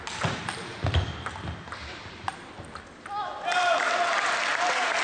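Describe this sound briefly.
Table tennis ball clicking off bats and table: a few bounces.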